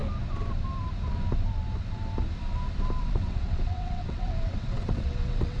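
Glider variometer tone stepping lower in pitch in several stages, with faint regular ticks, over steady rushing airflow noise in the glider cockpit. The falling pitch signals weakening lift or sink.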